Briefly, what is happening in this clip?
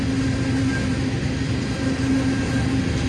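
Loaded ethanol tank-car freight train rolling steadily past, its wheels running on the rails, with a few faint clicks.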